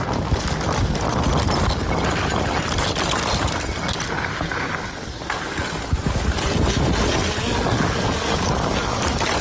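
Mountain bike riding fast down a dirt trail: wind buffeting the microphone over the tyres rolling on the ground, with frequent knocks and rattles as the bike goes over bumps.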